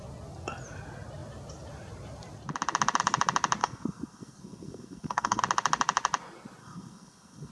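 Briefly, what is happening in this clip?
Downy Woodpecker drumming on a dead tree trunk.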